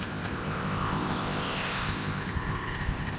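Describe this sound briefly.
A motor vehicle passing close by on the street.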